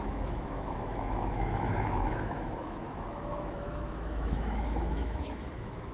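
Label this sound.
car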